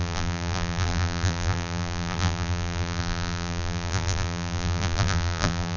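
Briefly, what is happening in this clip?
Computer keyboard keys being typed and tapped in an uneven run of sharp clicks, as text is typed and backspaced away, over a steady low hum.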